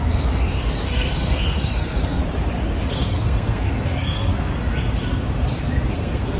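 Small birds chirping over and over in short, quick, falling notes, over a steady low background rumble.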